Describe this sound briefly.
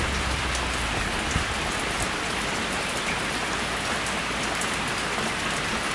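Steady rain falling on a pond and surrounding foliage, an even hiss dotted with sharp ticks of single drops landing close by.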